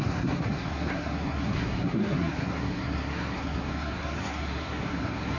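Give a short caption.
Heavy diesel machinery at an earthworks site, such as a dump truck and loader, running steadily.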